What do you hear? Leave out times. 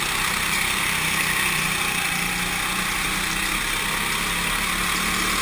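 Go-kart engine running hard, heard from the driver's seat, its revs falling and rising again several times as the kart slows for corners and accelerates out of them.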